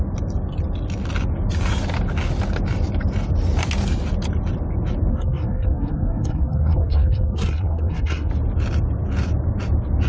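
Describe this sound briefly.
Steady low road rumble inside a moving car's cabin.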